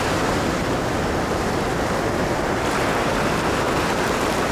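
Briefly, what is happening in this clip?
Ocean surf.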